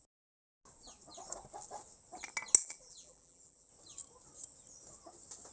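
Chickens clucking and small birds chirping, with one sharp click about three seconds in.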